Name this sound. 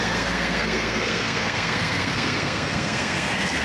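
truck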